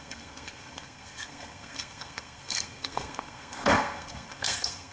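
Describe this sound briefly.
Scattered small metal clicks and taps as a bolt and nut are fitted through the clamp of a mini bike's exhaust pipe.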